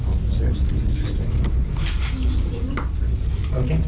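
Classroom room noise: a steady low rumble with scattered small clicks and paper rustles, and faint murmured voices.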